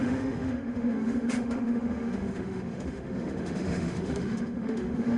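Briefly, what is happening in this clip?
San Francisco cable car running along its track.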